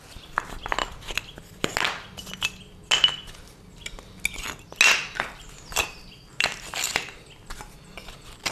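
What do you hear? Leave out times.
Hand pry bar levering glued wooden parquet blocks up off a bitumen adhesive bed: a run of sharp clicks, scrapes and wooden clacks as blocks pop loose and knock together.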